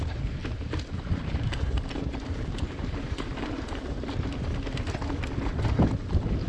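Mountain bike rolling over rough, rocky ground: frequent sharp clicks and knocks as the bike rattles, over a steady rumble of wind on the microphone.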